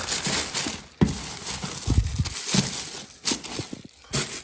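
Clear plastic bags wrapped around firework shells crinkling and rustling as a hand moves them about in a cardboard box, in irregular handfuls with short pauses between.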